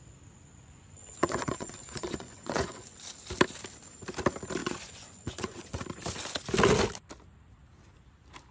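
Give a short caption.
Clear plastic crinkling and clicking as plastic-cupped jelly eyeball candies are handled and packed into a clear plastic container.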